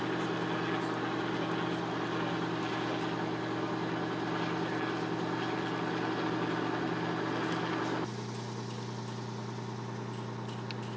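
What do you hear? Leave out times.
An engine idling steadily.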